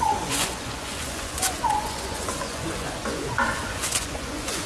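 Short chirping animal calls, about three in all roughly a second and a half apart, each a quick drop in pitch, with a few faint clicks between them.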